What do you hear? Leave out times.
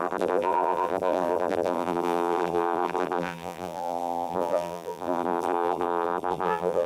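Hens clucking almost continuously as they feed on scraps.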